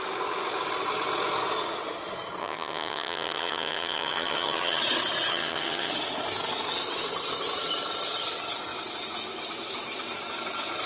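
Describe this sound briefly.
Class 37 diesel engine sound from a model locomotive's DCC sound decoder (Legomanbiffo's West Highland Class 37 sound file on an ESU LokSound V5), played through small on-board speakers as the models run.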